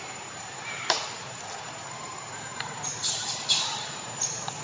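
Dry leaf litter rustling and crackling as macaques shift about on it: a sharp crack about a second in, then a few short scratchy rustles near the end, over a faint steady high-pitched whine.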